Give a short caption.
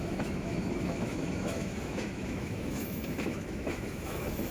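Freight train passing at very close range.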